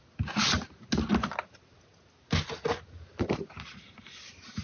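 Blue cardstock being scored with a paper trimmer's scoring blade, then lifted off and handled. A few short scraping strokes and paper rustles.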